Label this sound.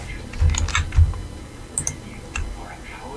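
computer mouse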